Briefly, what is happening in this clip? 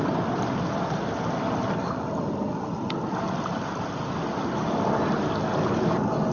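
Steady rush of running river water, an even noise without a beat that goes on throughout.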